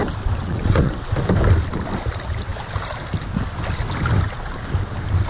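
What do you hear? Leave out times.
River current splashing and rushing against a canoe hull right at the microphone, with wind buffeting the microphone in low rumbling gusts.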